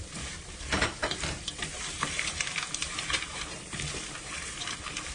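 Wooden spoon stirring and scraping corn kernels in a metal pot, with irregular clicks and scrapes over a steady sizzle. The panela syrup around the kernels is cooking down to a candy-like coating.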